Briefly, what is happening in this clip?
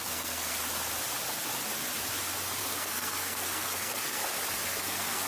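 Waterfall pouring into a rock pool: a steady rush of falling water.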